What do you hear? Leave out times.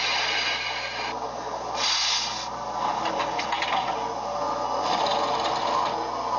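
Model steam locomotive (MTH Chapelon Pacific) running slowly: the steady whir of its electric motor, gearing and wheels on the track, with loud steam hiss from its onboard sound system.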